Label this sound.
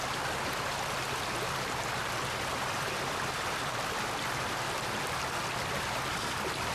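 stream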